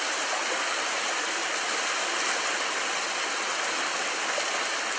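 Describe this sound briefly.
A fast, shallow stream rushing over rocks in small rapids.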